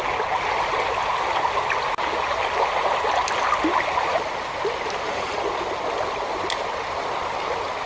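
Shallow stream flowing over a gravel bed: a steady rush of running water. A single sharp click about six and a half seconds in.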